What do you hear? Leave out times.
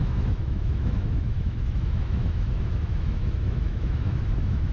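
Wind buffeting a GoPro 8's microphone while cycling, a steady low rumble that does not let up.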